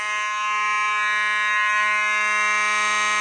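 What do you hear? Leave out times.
Vintage Simplex fire alarm horns sounding a steady, continuous buzzing alarm tone. The system is in continuous mode and was set off by a key switch.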